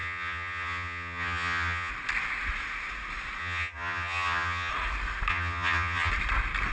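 Ice skate blades scraping and gliding across a hockey rink, a steady hiss with wind rumble on the microphone, and several sharp clacks of sticks and puck, most of them near the end. The sound drops out for a moment about three and a half seconds in.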